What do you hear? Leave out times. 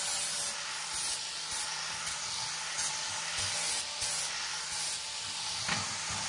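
Angle grinder with an abrasive disc grinding a thin galvanised steel sheet.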